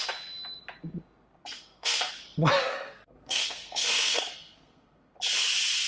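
An Instant Pot Duo Plus pressure cooker venting steam through its quick-release valve in short hissing bursts as its release button is pressed and let go, then a steady hiss near the end as the button is held down: a quick pressure release after the water test. A high beep sounds near the start.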